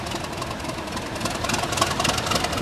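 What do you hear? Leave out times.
Class 37 diesel locomotive and its coaches running through the station. The noise builds as it passes, with a high steady squeal from the wheels or brakes.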